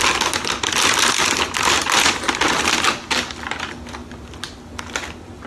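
Large plastic cereal bag crinkling and crackling as hands pull and work its sealed top open, dying down after about three seconds.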